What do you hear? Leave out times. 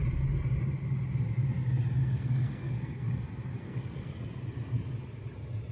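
Nissan Frontier pickup driving over snow, heard from inside the cab.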